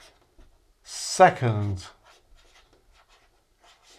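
Felt-tip marker writing on a whiteboard: faint short scratching strokes as a word is written out. A man's voice sounds once, briefly, about a second in, louder than the writing.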